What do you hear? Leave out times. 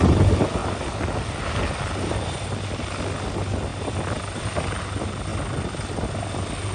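Leonardo AW139 twin-turbine police helicopter descending, hovering low and touching down, its rotor and turbine noise loud throughout.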